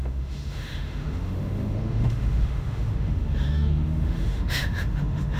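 Car engine and road rumble heard from inside the cabin while driving, the engine note climbing about one and a half seconds in.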